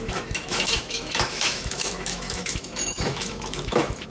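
Metal kitchen utensils clattering and rattling in a drawer as someone rummages through it for a spatula, with two sharper clanks near the end.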